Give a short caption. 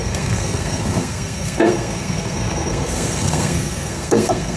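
A steel saucepan of liquid at a rolling boil on a gas burner, with steady bubbling and burner noise.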